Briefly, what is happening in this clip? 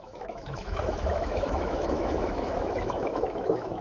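Water bubbling and trickling steadily.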